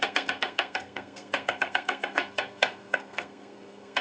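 Chef's knife chopping garlic and chillies on a wooden cutting board: quick, sharp knocks of the blade on the board, several a second, in short runs broken by brief pauses.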